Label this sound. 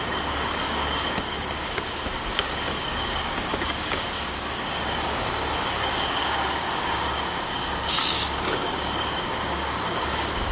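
diesel truck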